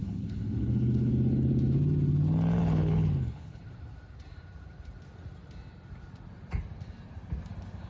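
Ram 1500 pickup's engine revving under load, its pitch climbing for about three and a half seconds before it cuts off suddenly to a low, steady rumble. A single sharp knock comes near the end.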